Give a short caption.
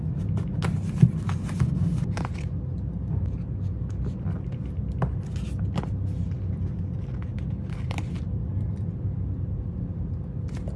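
Stickers peeled off their backing sheets with metal tweezers and pressed onto paper planner pages: short scratchy peels and paper rustles.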